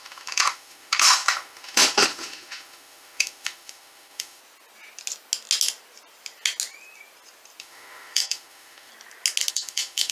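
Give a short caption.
Hard plastic parts of a combining robot toy being handled, folded and snapped apart by hand: bursts of sharp clicks, snaps and rattles.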